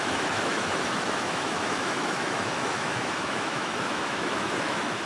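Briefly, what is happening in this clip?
Jungle stream rushing white over rocks in a small rapid: a loud, even rush of water.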